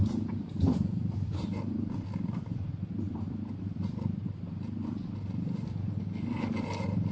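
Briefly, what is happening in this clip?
Mother cat purring steadily, a low pulsing hum, just after giving birth.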